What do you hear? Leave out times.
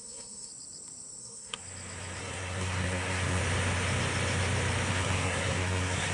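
Insects chirping.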